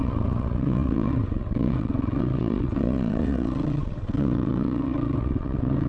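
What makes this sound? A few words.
dirt bike engine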